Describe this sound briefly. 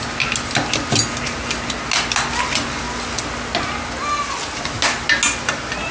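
Pressed-steel toy truck parts clinking and tapping against each other as they are fitted together by hand.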